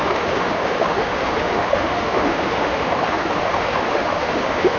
中路坑溪, 埔里鎮桃米里 - Flow
Bird calls, Brook, Flow
Zoom H2n MS+XY
26 August 2015, ~17:00